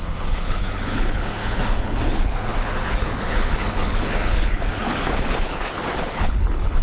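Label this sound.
dump truck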